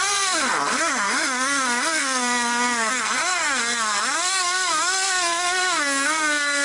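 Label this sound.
chainsaw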